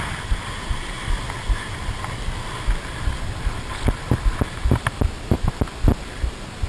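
Skis sliding over packed snow, a soft rushing noise; from about three and a half seconds in, a run of sharp clicks and knocks, a few a second.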